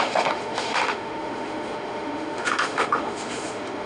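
Light handling of a plastic Blu-ray case and its paper insert. A few sharp clicks and taps come in two short groups, one in the first second and another about three seconds in.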